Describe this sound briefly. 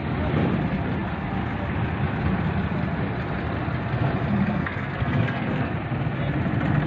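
Diesel engines of a farm tractor and a passenger bus running close by on a road, a steady mix of engine noise.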